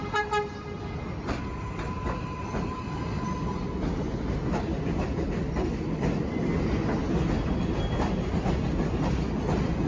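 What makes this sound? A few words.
subway train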